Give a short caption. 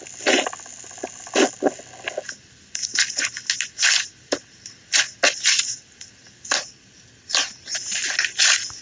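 Hands pressing, poking and folding butter slime: an irregular run of squishes and sharp crackling clicks.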